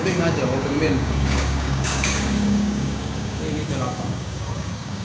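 Light metallic clinks and knocks of hand tools being handled around a motorcycle's fuel-pump mounting, with a voice talking now and then.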